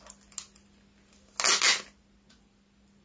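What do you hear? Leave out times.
Small clear plastic glitter pots and lids being handled: soft rustling and light clicks.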